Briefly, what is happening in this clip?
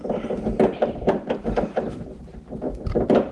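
Hand ratchet with a nut-driver socket clicking in short, irregular runs, with small knocks of the tool against the trunk lid, as it backs off the nuts holding the rear spoiler.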